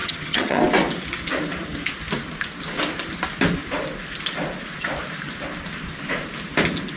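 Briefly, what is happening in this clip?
Raindrops dripping and pattering irregularly onto surfaces.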